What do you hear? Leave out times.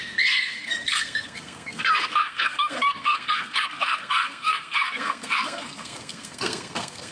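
A troop of Japanese macaques calling all at once as they crowd onto scattered feed.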